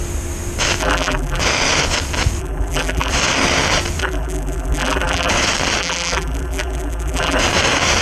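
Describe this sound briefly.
Dancing Storm indoor firework burning, fizzing in irregular spurts of hiss with a few sharp crackles.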